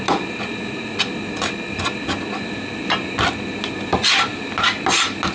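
Kitchen knife scraping and tapping on a plastic cutting board while filleting horse mackerel: scattered light taps and scrapes, with two longer, louder scrapes about three and a half and four and a half seconds in.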